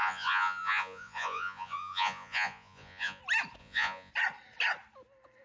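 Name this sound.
puppy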